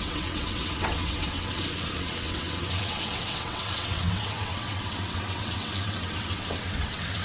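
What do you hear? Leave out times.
Steady rush of running water.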